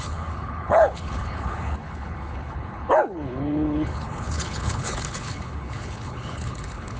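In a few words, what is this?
dog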